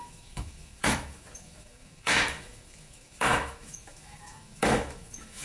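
A large kitchen knife chopping a raw chicken into pieces on a wooden board: four sharp chops, a little over a second apart.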